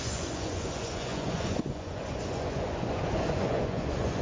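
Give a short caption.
Freight train of autorack cars rolling past: a steady rumble with high wheel squeal and some clickety-clack from the wheels.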